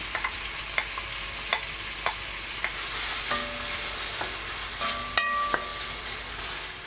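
Chicken and grated onion sizzling in melted butter in a cocotte, with a utensil knocking against the pot about every half second as they are stirred. Two short metallic rings come about halfway through.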